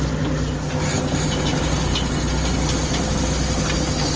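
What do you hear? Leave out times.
Inshore fishing boat's engine running steadily, a constant low drone with a steady hum. Hiss comes and goes over it.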